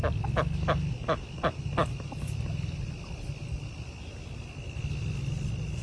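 A quick series of short animal calls, about four a second, stopping a little over one and a half seconds in, over a steady high-pitched drone.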